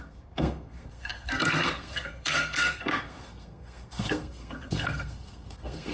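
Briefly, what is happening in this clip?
Loose wooden chair parts, turned spindles among them, knocking and clattering together on a work table as they are handled and sorted. There are a series of sharp knocks and a couple of longer sliding rattles.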